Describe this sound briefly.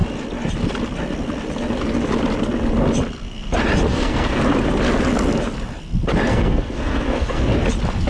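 Mountain bike being ridden over rough dirt trail: a steady noisy rumble of tyres and rattling bike, full of small knocks.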